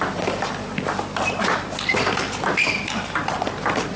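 Table tennis rally: the ball clicking off the bats and the table in a quick, even back-and-forth, about three or four hits a second, with a few short squeaks mixed in.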